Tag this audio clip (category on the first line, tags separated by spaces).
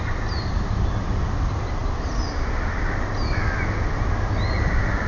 Soundscapes > Nature
nature natural-soundscape alice-holt-forest field-recording raspberry-pi meadow soundscape phenological-recording